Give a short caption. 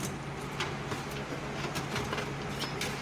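Scattered light clicks and taps of hands handling power-supply cables and plastic connectors inside a desktop computer case.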